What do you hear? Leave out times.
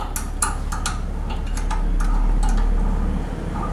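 Metal hand tools and engine parts clinking and tapping in an irregular series of sharp clicks, as parts are worked loose during an engine teardown.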